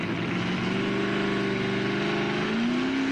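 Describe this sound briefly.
Mini modified pulling tractor's engine running steadily at idle.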